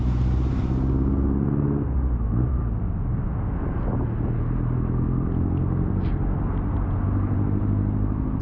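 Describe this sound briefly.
Motorcycle engine running under steady road and wind noise while riding.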